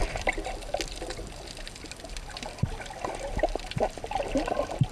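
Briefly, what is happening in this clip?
Water moving around a camera recording underwater, heard muffled.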